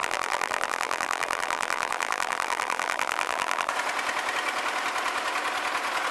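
Diesel engine running steadily nearby with a rapid, even clatter.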